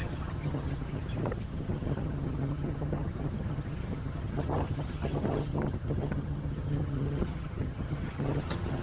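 Wind buffeting the camera microphone over a boat's engine running and water rushing past the hull at sea, with a few brief louder sounds about halfway through.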